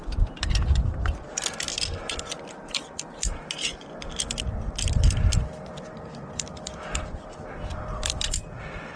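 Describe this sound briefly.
Metal climbing carabiners and quickdraws clinking against each other and the anchor bolts as the gear is handled, many sharp clicks scattered through, with intermittent low rumbles of handling on the microphone.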